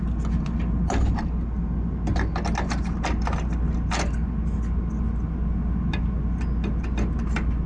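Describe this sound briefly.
Hands working inside an open desktop PC case: scattered sharp clicks and knocks of plastic and metal parts as the stock CPU cooler is worked loose.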